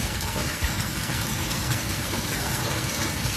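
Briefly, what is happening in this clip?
Steady low background hiss.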